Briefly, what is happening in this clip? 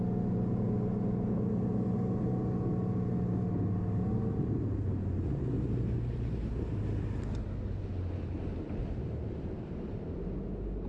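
Bass boat's outboard motor running steadily under way.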